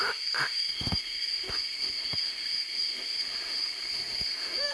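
Steady chirring of crickets, two continuous high tones, with a few soft knocks and rustles in the first half. A man starts giggling in quick pulses right at the end.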